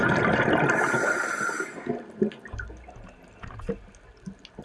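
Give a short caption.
A scuba diver breathing underwater through a regulator.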